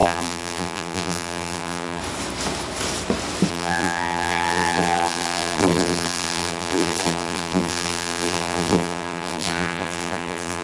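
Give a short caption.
Plastic parts of a tabletop drum grater clicking and knocking as they are handled and fitted together, with crinkling plastic wrap.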